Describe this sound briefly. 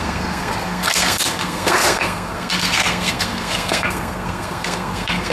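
Plastic bag of grated pizza cheese crinkling and rustling in short, irregular bursts as it is handled and shaken out.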